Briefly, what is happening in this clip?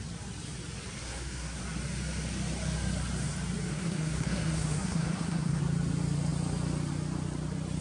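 A motor vehicle's engine passing by.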